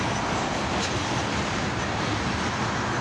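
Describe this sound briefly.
Loaded coal hopper cars rolling past, a steady rumble and clatter of steel wheels on rail.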